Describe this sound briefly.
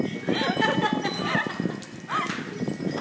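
Several people's voices talking and calling out at once, without clear words.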